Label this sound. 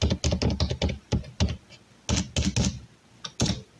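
computer keyboard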